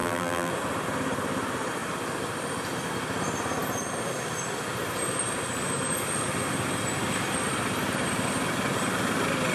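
Steady street traffic noise: the engines of cars, trucks and motorcycles running close by in slow, dense city traffic.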